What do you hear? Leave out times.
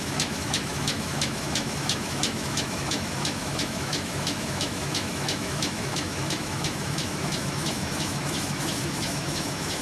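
Komori Lithrone LS 40 sheetfed offset press running.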